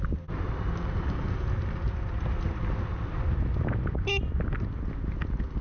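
Wind buffeting the camera microphone with a low road rumble while riding fast along a paved path. About four seconds in there is a short, high beep like a small horn.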